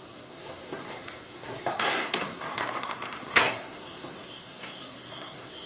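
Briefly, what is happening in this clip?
Old engine coolant starting to run out of a motorcycle's water-pump drain hole into a plastic drain pan, the flow freed by taking off the radiator cap.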